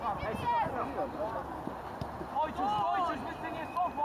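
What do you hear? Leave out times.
Voices shouting short calls across an outdoor football pitch during play.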